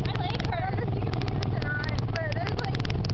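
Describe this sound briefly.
The small gasoline engine of a Tomorrowland Speedway ride car running steadily under way, a constant low drone, with frequent clicks and rumble from wind and handling on the microphone. Voices come and go over it.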